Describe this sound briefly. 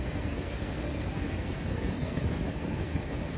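CN freight train's double-stack container cars and covered hopper cars rolling past: a steady, loud rumble of steel wheels on rail. A faint high wheel squeal comes and goes.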